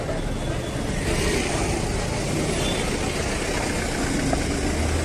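Street traffic noise: vehicle engines running and passing in a steady wash of sound, with a low engine hum in the second half.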